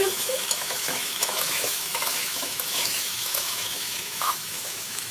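Potato chunks and sliced onion being stirred in hot oil in a kadai with a slotted spatula: faint scraping of the spatula on the pan over a soft sizzle.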